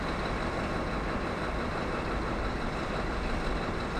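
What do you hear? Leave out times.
Steady, loud rumbling of rail traffic.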